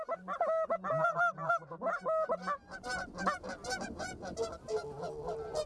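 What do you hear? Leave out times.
Canada goose honks and clucks, many calls overlapping in a rapid, steady chatter, from hunters blowing goose calls at approaching geese.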